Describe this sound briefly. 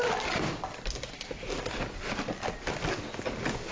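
Irregular small clicks, snips and rustles of plastic toy packaging being handled and cut open with scissors.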